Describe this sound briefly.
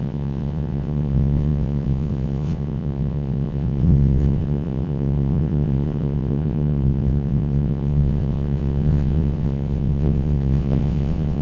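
Steady road and engine rumble of a vehicle driving on wet asphalt, heard from inside the cabin.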